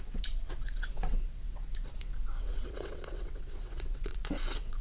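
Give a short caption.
Close-up eating sounds: a person biting into raw lime-marinated crab and chewing, in an irregular string of sharp crunches and clicks as the softish shell gives way.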